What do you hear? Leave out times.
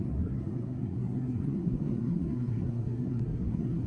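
Steady low rumble of an Airbus A330 airliner in flight, its jet engines and rushing airflow heard from inside the cabin beside the engine.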